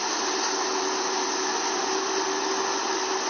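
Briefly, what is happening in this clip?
Galotrax 300 tracked forestry mulcher running steadily as it shreds branches and brush. Its machinery gives off a continuous loud noise with a steady whine through it.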